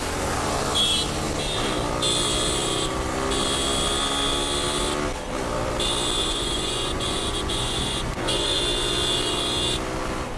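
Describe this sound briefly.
Motorcycle engine pulling through the gears while riding: its pitch rises under throttle and drops at each shift, over and over.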